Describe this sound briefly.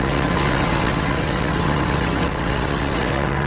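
Engine of a powered saw running steadily while ripping timber, its note shifting a few times as the load changes.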